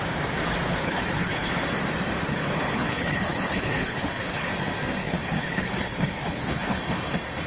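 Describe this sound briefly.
Freight train tank cars rolling past, steel wheels clicking over the rail joints in a steady clickety-clack.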